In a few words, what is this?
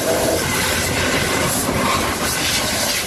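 hose spray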